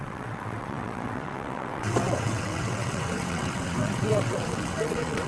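Outdoor street ambience: steady traffic noise with a low engine hum, stepping up louder about two seconds in, with faint voices of people talking over it.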